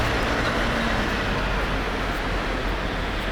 Paris soundwalks in the time of COVID-19 - Wednesday night metro and soundwalk in Paris in the time of COVID19: Soundwalk
Wednesday, October 14th 2020: Paris is scarlett zone fore COVID-19 pandemic.
One way trip back riding the metro form Odeon to Gare du Nord and walking to airbnb flat. This evening was announced the COVID-19 curfew (9 p.m.- 6 a.m.) starting form Saturday October 17 at midnight.
Start at 9:57 p.m. end at 10:36 p.m. duration 38’45”
As binaural recording is suggested headphones listening.
Both paths are associated with synchronized GPS track recorded in the (kmz, kml, gpx) files downloadable here:
For same set of recording go to: